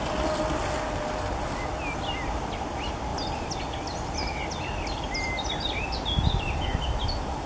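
Common chiffchaff and Eurasian blackcap singing: a few high notes about two seconds in, then a fast, varied warble of high notes for about four seconds, over steady background noise.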